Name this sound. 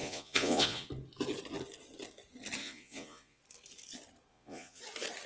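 plastic wrap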